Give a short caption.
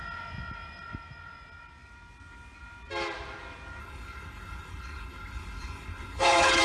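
Union Pacific locomotive's Nathan K3HA three-chime air horn blowing for a grade crossing.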